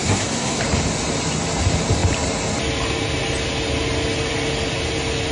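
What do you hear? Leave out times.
Steady rush of running water splashing into a bathtub.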